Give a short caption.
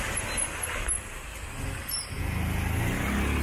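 Street traffic on a wet road: tyre hiss.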